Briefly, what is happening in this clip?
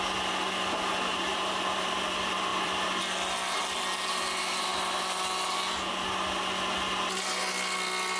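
Handheld electric power tool running steadily, its motor hum under the noise of the tool working wood.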